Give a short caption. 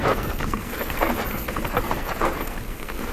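Specialized Turbo Levo e-mountain bike riding down a loose, dusty dirt trail: tyres crunching over dirt and gravel, with a steady stream of small knocks and rattles from the bike. Wind buffets the camera microphone as a low rumble underneath.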